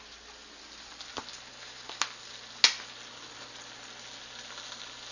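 Ground turkey frying in oil in a pan, a steady sizzle. Three sharp clicks or knocks come through between about one and two and a half seconds in, the last the loudest.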